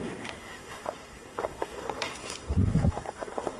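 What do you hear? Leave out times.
Footsteps and scattered small knocks in a large empty building.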